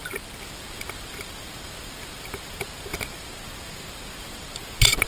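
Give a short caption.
Sharp clicks and knocks heard underwater against a faint steady hiss.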